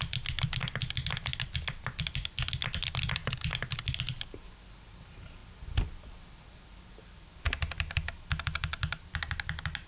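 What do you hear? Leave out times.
Typing on a Sangeo60 gasket-mount custom mechanical keyboard with lubed SP-Star Polaris Grey switches, aluminium plate, plate foam and GMK Laser keycaps: a fast, dense run of keystrokes.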